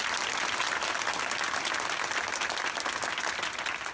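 Crowd applauding, dense steady clapping that starts to die down near the end.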